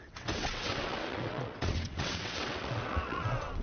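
Massed musket fire of a battle: a continuous crackle of shots, with a few louder single reports standing out.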